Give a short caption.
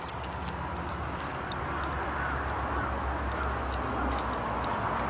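Bone-in steaks sizzling on a wire grill over hot charcoal: a steady hiss with scattered small crackles and pops.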